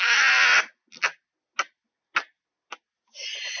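A woman laughing: one long breathy laugh, then several short laughs that taper off, and a breathy sound just before she speaks again.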